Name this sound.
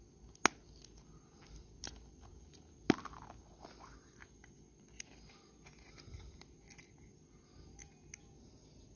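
plastic wrapper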